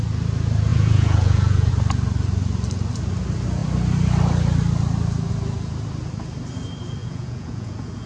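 Low rumble of passing motor traffic that swells and fades twice, loudest about one and a half seconds in and again about four seconds in.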